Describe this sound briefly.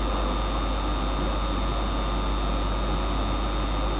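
Steady electrical mains hum and hiss from the recording setup, with a few faint steady high whines; nothing starts or stops.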